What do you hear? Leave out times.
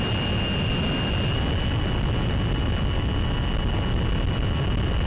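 A small electric FPV plane's Sunnysky 1240kv brushless motor and 8x6 propeller in flight: a steady rush of noise with a high motor whine that steps up and down in pitch several times as the throttle changes.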